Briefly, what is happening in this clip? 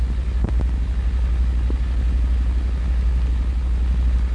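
Steady low electrical hum with faint hiss from an old film soundtrack.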